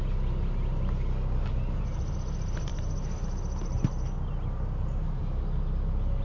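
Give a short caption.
Steady low rumble.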